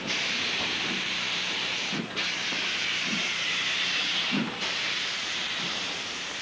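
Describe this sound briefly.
Steam locomotive hissing steadily.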